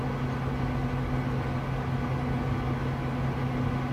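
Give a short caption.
Cooling fans of an old Socket 7 PC running, a steady whirring hum with a constant low drone that does not change.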